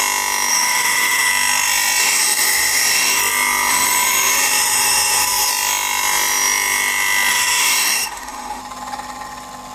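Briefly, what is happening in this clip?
An electric motor spinning a grinding wheel with a steady whine, while a TCT (tungsten-carbide-tipped) planer blade is pressed against the side of the wheel for two long spells of harsh grinding.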